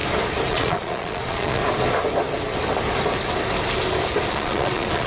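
Rock load sliding and tumbling out of a giant mining haul truck's raised dump body: a steady, dense, gritty rush.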